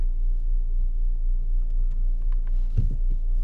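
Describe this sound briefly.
Volvo XC40 T5, a 2.0-litre turbocharged petrol four-cylinder with all-wheel drive, being driven: a steady low rumble of engine and road noise.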